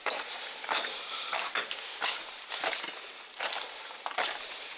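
Footsteps on a gritty floor, a short knock or scuff about one and a half times a second in an even walking rhythm.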